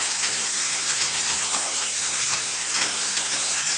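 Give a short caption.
Heavy rain falling steadily, an even dense hiss of rainfall.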